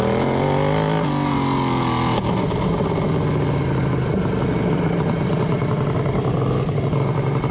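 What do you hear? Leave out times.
Racing lawnmower engine running hard under race throttle, heard up close from on board.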